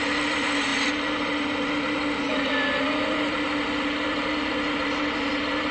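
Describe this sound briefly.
Hydraulic pump of a 1/14-scale RC Volvo 360L excavator running with a steady whine while the boom swings and the bucket digs into soil.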